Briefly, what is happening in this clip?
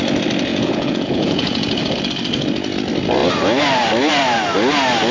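STIHL MS251 Wood Boss two-stroke chainsaw idling steadily.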